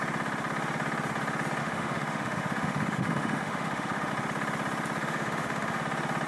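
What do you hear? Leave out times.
A steady machine drone like an idling engine.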